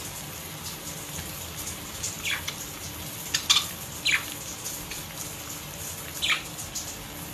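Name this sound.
budgerigar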